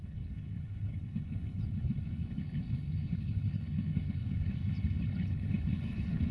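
CFR class 060-EA (LE 5100 kW) electric locomotive and its passenger coaches approaching. There is a low rumble with a whine in several tones above it, and both grow steadily louder as the train comes nearer.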